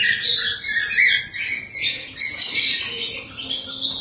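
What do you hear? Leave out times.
Cockatiels chirping in quick, high-pitched calls.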